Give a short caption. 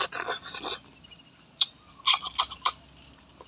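A person sucking cooked snails out of their shells with hissing slurps between bouts of chewing, with a few sharp clicks as shells are handled.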